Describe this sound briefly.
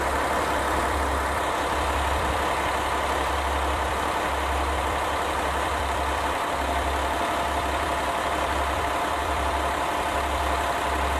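A diesel engine idling steadily.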